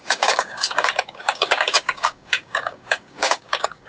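Typing on a computer keyboard: a quick, irregular run of keystroke clicks that thins out near the end.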